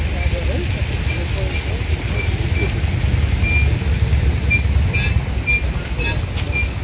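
Wind buffeting the microphone as a low, uneven rumble, with faint voices of people in the background and small high ticks about twice a second.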